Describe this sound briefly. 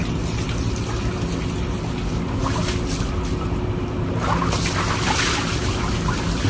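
Water trickling and sloshing in a plastic tub as a husky moves about in it.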